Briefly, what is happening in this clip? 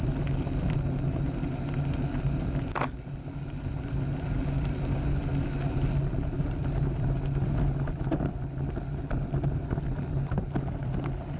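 Mountain bike rolling fast down a dirt and gravel trail: a steady rumble of knobby tyres on the ground and wind buffeting the microphone, with the bike rattling and a couple of sharp knocks.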